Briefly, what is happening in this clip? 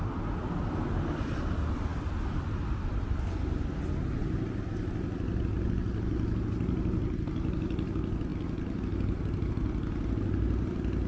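Street ambience of road traffic: a steady low hum of vehicles.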